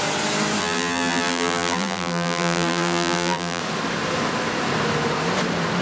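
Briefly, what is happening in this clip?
Turbocharged Toyota twin-cam engine driven hard on a race track, heard from inside the car's cabin. Its revs climb and drop several times as it is worked through the gears, over a steady rush of road and wind noise.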